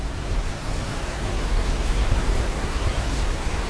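Steady hiss with a low hum underneath: room tone and microphone noise, with no distinct sound events.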